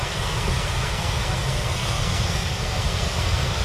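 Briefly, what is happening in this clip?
Steady rush of waterfalls and a river running over rocks, with wind buffeting the microphone in a low rumble underneath.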